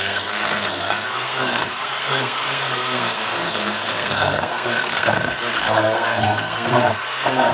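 Corded angle grinder with a disc running against a wooden log, grinding away wood with a steady whine whose load shifts as the disc bites in and eases off.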